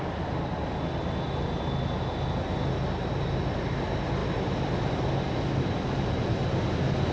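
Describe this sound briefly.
Several CSX diesel-electric freight locomotives working hard up a small grade as they approach, their engines a deep growl that grows steadily louder.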